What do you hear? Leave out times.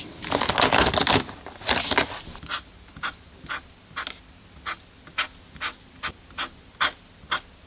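Masking tape being torn into strips.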